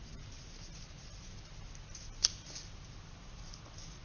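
Pencil writing on a paper workbook page: faint scratching strokes with a small tick a little past halfway through.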